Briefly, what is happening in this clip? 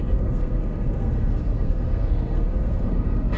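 Steady low rumble of road and engine noise inside a moving car's cabin while cruising on an open highway.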